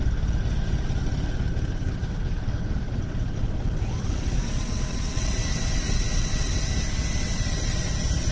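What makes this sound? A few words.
boat engine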